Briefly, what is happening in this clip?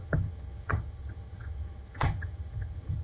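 Sharp clicks and taps of a flat screwdriver's tip against a laptop's plastic bottom case while rubber screw covers are pried out. There are three loud clicks.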